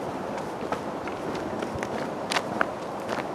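Footsteps of a person walking on a path, irregular steps over a steady outdoor background hiss, with a few sharper steps just under two and a half seconds in.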